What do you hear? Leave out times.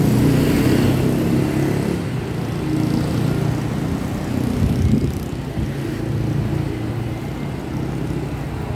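Street traffic: car engines running and passing.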